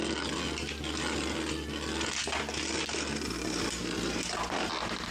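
Two Beyblade Burst spinning tops, Inferno Ifrit and a Valkyrie Gravity Extreme attack combo, whirring against each other in a clear plastic stadium: a steady spinning rush broken by many sharp plastic clacks as they collide and scrape off each other and the stadium wall, in clusters about two, four and four and a half seconds in.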